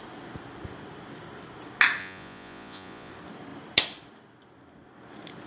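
Raw eggs being cracked against the edge of a plastic spoon: two sharp taps about two seconds apart, with a few lighter clicks of shell between.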